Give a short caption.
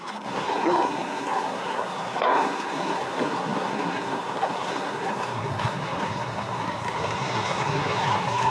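Water washing along the hull of a small sailboat sailing slowly downwind.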